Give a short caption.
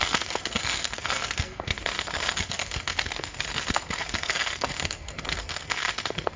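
Fireworks crackling.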